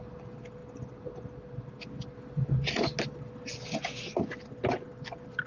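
Books and comic albums being handled in a cardboard box: a few sharp taps and knocks, with a short rustle of paper and cardboard about four seconds in.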